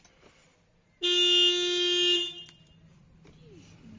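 A vehicle's horn, pressed at the steering wheel hub, sounds once as a steady single-pitched honk lasting about a second and a half.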